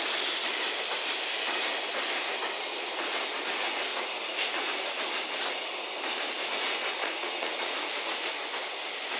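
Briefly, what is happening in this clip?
A long JR Freight container train rolling past at speed behind an EF210 electric locomotive. Its wagons' steel wheels make a steady, loud rolling noise on the rails, with a regular clickety-clack as they cross rail joints.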